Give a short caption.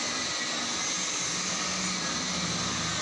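Large engine lathe running steadily while turning a heavy cast-iron sugar cane mill roll, a continuous even machine noise with a hum underneath.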